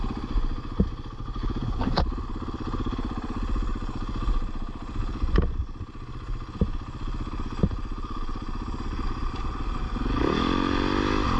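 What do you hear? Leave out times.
Dirt bike engine running while the bike is ridden over rough, stony ground.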